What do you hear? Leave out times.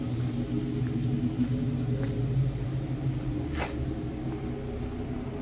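A steady low mechanical hum, like an engine or machine running nearby.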